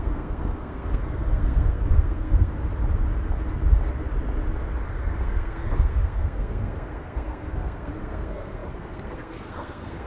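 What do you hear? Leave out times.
Outdoor city-square ambience: distant voices and traffic over a steady faint hum.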